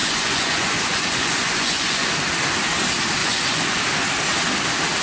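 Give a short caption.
Steady running noise of an automated carton-packing line: robot, conveyors and pneumatics with a constant hiss and faint repeated ticks.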